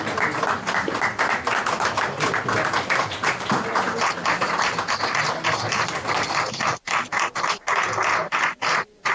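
A small group applauding, with single hand claps distinct. The clapping is dense at first and thins to scattered claps in the last few seconds.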